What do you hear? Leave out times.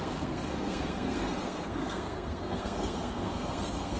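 Freight train tank cars rolling past at close range, a steady loud rumble and clatter of steel wheels on the rails.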